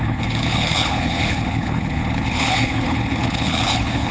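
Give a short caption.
Suzuki RG500's two-stroke square-four engine idling steadily, heard up close, with other two-stroke race bikes running around it.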